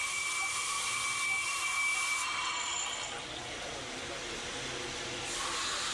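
CNC milling machine cutting a brake disc: a steady high whine over a continuous hiss of coolant spray. The whine fades out about three seconds in.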